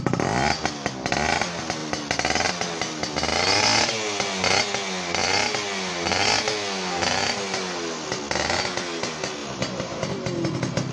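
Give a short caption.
Yamaha F1ZR's single-cylinder two-stroke engine running through a CRN racing expansion-chamber exhaust.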